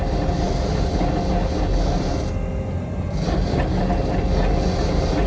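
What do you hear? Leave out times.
Skid steer with a trencher attachment digging: the engine runs steadily under load while the digging chain churns through dirt with a dense mechanical clatter and a steady hum.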